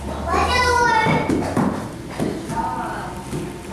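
A young child's high voice calling out without clear words, followed by a few footsteps about half a second apart.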